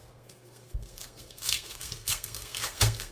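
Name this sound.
card pack wrapper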